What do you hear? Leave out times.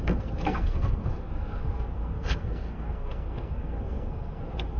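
Scattered sharp clicks and knocks of hand work refitting a lamp's plastic cover and screws after a bulb change.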